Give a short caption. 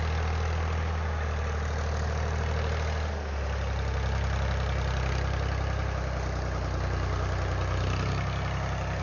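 Blue Ford farm tractor's engine running steadily as the tractor drives across the yard.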